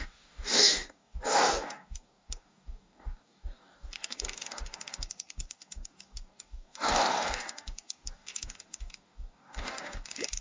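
Spinning reel being cranked, its gears ticking and thumping in a steady rhythm about three times a second, with several loud, heavy breaths over it.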